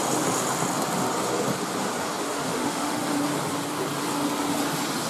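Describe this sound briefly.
Model train running on the layout: a steady electric motor hum and the rolling noise of wheels on the track.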